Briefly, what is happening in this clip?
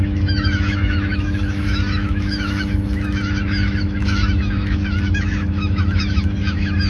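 A large flock of greater white-fronted geese calling, a dense, continuous chorus of overlapping high honks and yelps. A steady low hum lies beneath it.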